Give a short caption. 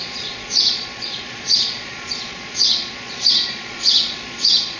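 House sparrows chirping.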